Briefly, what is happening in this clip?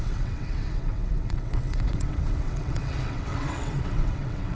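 Steady low engine and road rumble heard inside a moving car's cabin.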